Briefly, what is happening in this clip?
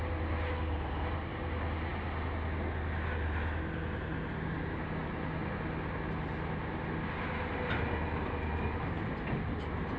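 A UVZ EO-5126 crawler excavator's diesel engine runs steadily with a deep drone as the excavator tracks up onto a lowboy trailer. A few faint clicks sound over it.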